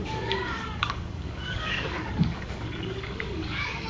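Mouth sounds of a man eating a forkful of taco lasagna close to the microphone, with a few soft clicks. Faint, high, wavering voice-like calls sound in the background.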